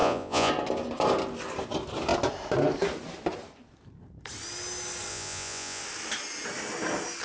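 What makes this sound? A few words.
cordless drill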